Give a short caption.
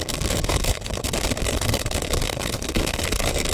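Mountain bike descending a loose gravel track at speed: a loud, continuous rumble of wind on the bike-mounted camera's microphone mixed with tyre noise and the rattle of the bike over stones.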